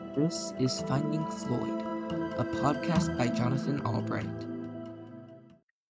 Sound effects > Human sounds and actions
This is finding floyd a podcast by Jonathan Albright. This podcast focuses on the process of trying to find the secret ninja Floyd from Mortal Kombat 1. Floyd is a mysterious ninja, and this is my attempt at trying to find him.
game, podcast, video